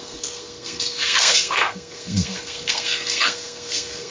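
Thin Bible pages rustling as they are turned, a few brushing strokes, with a brief low sound just past the middle and a faint steady electrical hum underneath.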